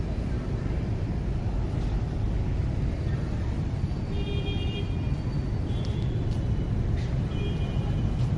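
Steady city street traffic noise, a constant low rumble of passing vehicles. Short high tones break through about four and a half seconds in and again around seven and a half seconds in.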